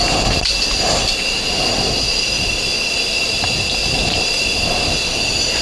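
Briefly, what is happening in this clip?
Hands handling a just-landed bluegill and the tackle.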